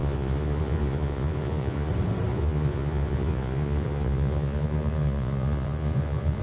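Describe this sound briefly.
Loud, steady low machine rumble with a few faint steady tones above it, running without a break.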